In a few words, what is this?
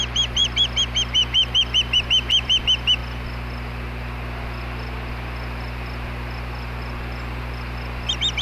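osprey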